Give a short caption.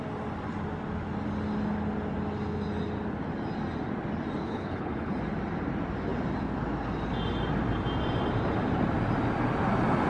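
A passenger train hauled by an SS8 electric locomotive passes on curved track.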